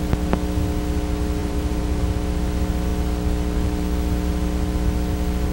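Steady electrical mains hum with hiss, and two short clicks about half a second in; no sound of the motorcycles is heard.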